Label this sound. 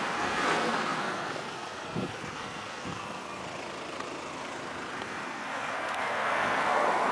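diesel engine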